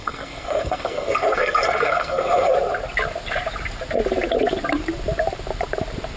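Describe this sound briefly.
Underwater sound heard through a GoPro housing in a swimming pool: air bubbles gurgling and crackling.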